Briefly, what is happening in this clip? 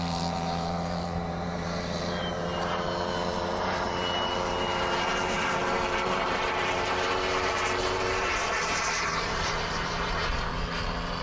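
Twin-cylinder 100cc gasoline engine (DLE-100) of a large RC Super Decathlon, swinging a 28-inch propeller in flight. The pitch sweeps down as the plane flies by.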